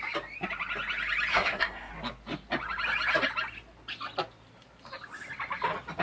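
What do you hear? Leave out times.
A flock of domestic grey geese honking, the calls coming in three overlapping bouts with short lulls between them.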